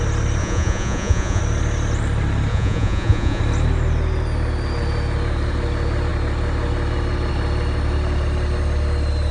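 Block-unloading truck's engine running steadily while its truck-mounted crane works, a constant deep rumble. Over it a thin high whine shifts in pitch a few times.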